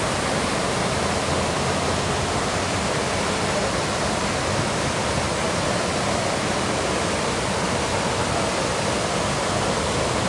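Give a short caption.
Waterfall pouring into a pond: a steady, unbroken rush of falling water.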